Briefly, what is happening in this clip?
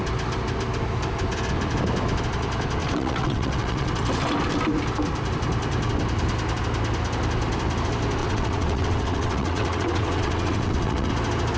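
Heavy dump truck's diesel engine running steadily.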